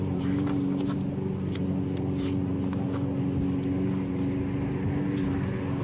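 Pages of a ring binder being turned by hand, the paper crackling in short bursts, over a steady low mechanical hum.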